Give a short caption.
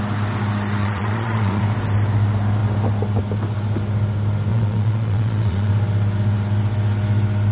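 Steady, loud, low machine hum: a deep drone with a fainter tone an octave above, typical of large industrial machinery or ventilation running at a factory.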